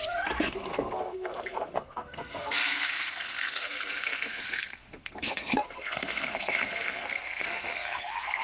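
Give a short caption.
Chickens clucking now and then, with stretches of rustling noise.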